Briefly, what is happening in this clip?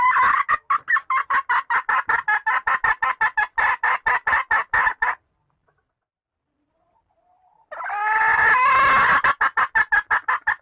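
Junglefowl hen calling: a loud rising squawk that breaks into a long run of rapid, quickening clucks.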